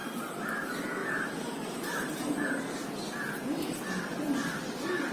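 Birds calling in a steady series of short repeated calls, about two a second.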